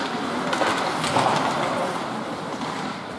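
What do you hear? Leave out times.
Indoor ice hockey game heard from the stands: a steady murmur of voices from spectators and players, broken by sharp clacks of sticks and puck.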